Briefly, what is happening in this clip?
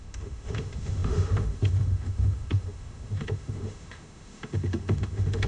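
Scattered small clicks and taps of hands turning a threaded adjuster on a snowmobile's reverse shift linkage, over a low rumble.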